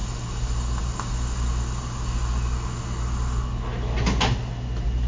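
A long draw on a sub-ohm e-cigarette with an Orchid V6 atomizer: the coil sizzles with a steady high hiss of air pulled through the tight draw for about four seconds. The hiss stops, and a short breath out of the vapor follows about a second later.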